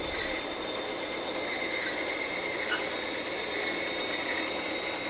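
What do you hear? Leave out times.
Bandsaw running and cutting through a thick wooden spoon blank: a steady rasping cut with a high whine that drops in pitch a couple of times.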